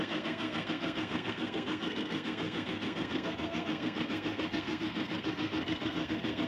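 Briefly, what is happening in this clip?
Pegard horizontal boring and milling machine running, its face-milling cutter cutting a steel block. The sound is a steady mechanical drone with a fast, even pulsing.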